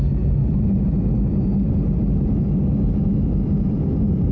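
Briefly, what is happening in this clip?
Cabin sound of a McDonnell Douglas MD-82's tail-mounted Pratt & Whitney JT8D turbofans after landing, heard from a rear window seat.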